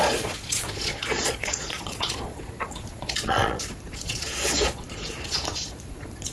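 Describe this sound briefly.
A person chewing and biting food: irregular, short, soft mouth sounds, a few louder than the rest.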